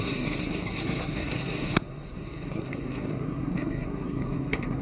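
An engine runs steadily in the background. There is a sharp click a little over one and a half seconds in, and faint light ticks later on as gold flakes are poured from a plastic weigh boat into a scale's pan.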